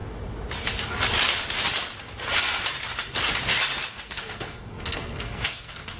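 Metal frame tubes of a TRAK folding kayak clinking and rattling against each other as the bow frame sections are lifted and shaken out. Starts about half a second in, with irregular sharp knocks throughout.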